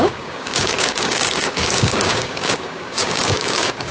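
Plastic jewellery pouches crinkling and rustling as they are handled, in short irregular crackles.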